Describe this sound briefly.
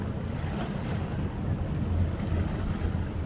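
Wind buffeting the microphone in a steady low rumble beside choppy open water.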